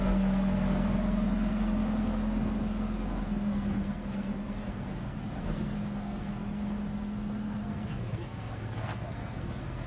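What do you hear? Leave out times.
Inboard engines of small motor cruisers running slowly as they pass close by.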